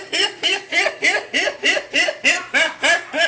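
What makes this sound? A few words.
laughter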